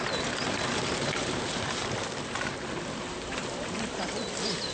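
Small bird chirping a few times near the end, over a steady noisy background with a few scattered clicks.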